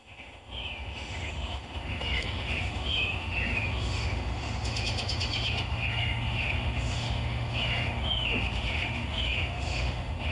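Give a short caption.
A home recording of a dawn chorus: many songbirds chirping and trilling at once in quick, overlapping calls, over a steady low rumble.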